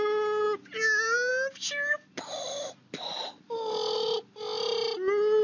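A young man's voice giving a string of long, fairly high wordless yells, some held on one pitch, one rising, and a couple rough and hoarse, with short breaks between.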